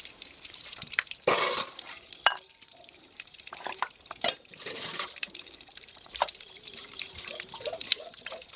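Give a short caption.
Metal plates being scrubbed by hand and rinsed, with a steady scouring hiss, water splashing and dripping off the plates, and about five sharper clanks of the metal plates being handled.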